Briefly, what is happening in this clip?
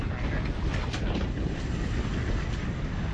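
Wind buffeting the microphone over the low, steady running of a boat's twin outboard motors under way.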